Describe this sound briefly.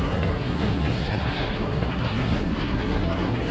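Dirt bike engines running at riding speed: the rider's own green Kawasaki-style dirt bike close to the microphone, mixed with a pack of other dirt bikes, with pitch rising and falling now and then as bikes rev.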